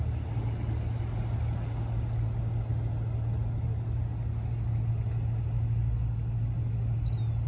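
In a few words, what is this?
boat engine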